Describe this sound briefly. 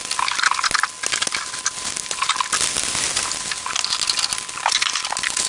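Eggs frying in oil in a nonstick pan over a gas burner: a steady sizzle full of small crackles and pops, with the silicone spatula now and then touching the pan.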